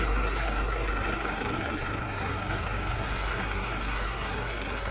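A truck engine idling steadily, a low hum with a constant high whine over it.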